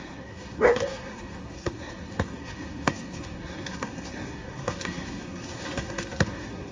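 Boxing gloves smacking on gloves and bodies in a sparring exchange: several sharp slaps spread through. About half a second in comes one loud short cry, the loudest sound.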